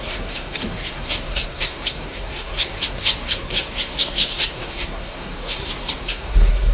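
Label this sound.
paintbrush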